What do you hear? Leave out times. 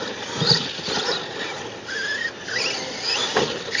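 RC monster trucks racing on dirt: motors and gears whining, the pitch rising again and again as they accelerate, with tyres scrabbling on dirt and several sharp thumps from the trucks hitting the ground.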